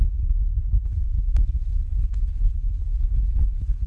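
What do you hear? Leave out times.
Wind buffeting a phone's microphone: a loud, uneven low rumble with a few faint clicks.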